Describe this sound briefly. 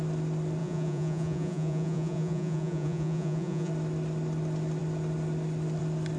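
Steady drone of a Boeing 737's jet engines running at idle thrust while the airliner taxis, heard from inside the passenger cabin.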